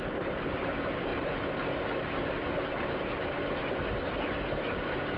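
Suzuki GS500E motorcycle's parallel-twin engine running steadily while cruising on the open road, mixed with a constant rush of wind noise.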